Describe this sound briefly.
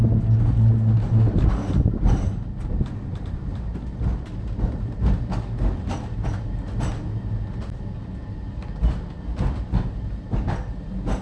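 Great Orme Tramway car, cable-hauled, running down its track: a steady low rumble with frequent irregular clicks and rattles of wheels on rail.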